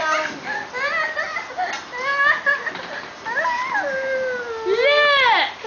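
A young child's high voice calling out and chattering, ending in a loud, drawn-out shout that rises and then falls in pitch.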